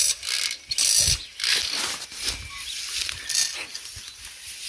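Hand-pumped orchard sprayer at work, with a brass piston pump, hose and bamboo spray lance: irregular bursts of hiss mixed with mechanical rattling, several in the first two seconds and weaker ones after.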